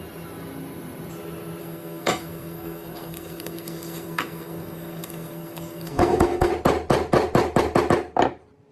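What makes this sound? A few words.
hammer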